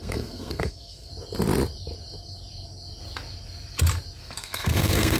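Tanaka TBC270 brush cutter's 27 cc, 34 mm-bore two-stroke engine being started: a few soft knocks from working the controls, a sharp knock a little after three and a half seconds in, then the engine catches about four and a half seconds in and runs steadily.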